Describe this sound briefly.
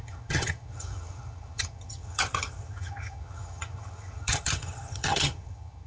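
Washi tape being pulled and torn from a plastic tape dispenser and handled on paper: scattered small clicks and crinkles, with a few sharper snaps, two of them close together late on.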